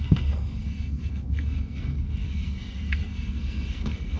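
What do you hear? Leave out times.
Wind buffeting the microphone over a steady low rumble, with a few short faint clicks.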